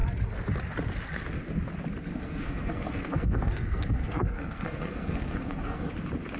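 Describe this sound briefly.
Mountain bike riding down a rough dirt trail: steady rush and rattle of the bike over the ground.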